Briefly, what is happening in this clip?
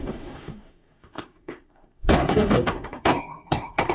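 Kitchen things being knocked and thrown to the floor.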